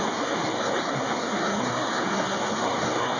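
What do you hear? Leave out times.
Waterfall in flood, raging high water pouring over the falls in a steady, dense rush with no let-up.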